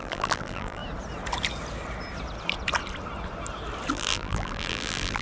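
Hooked mackerel splashing at the surface beside a sit-on-top kayak, short scattered splashes over a steady low rumble of wind and water.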